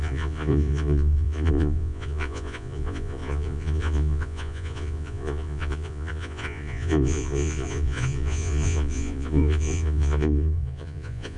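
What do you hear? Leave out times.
Heavy rain pattering on an aluminium fishing boat and rain gear, with gusty low rumble on the microphone and many small drop taps.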